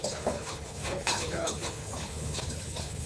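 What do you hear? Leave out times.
Stir-frying in steel woks: a metal ladle clanking and scraping against the wok as food sizzles, over a steady low hum.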